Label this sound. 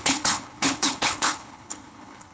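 laptop keyboard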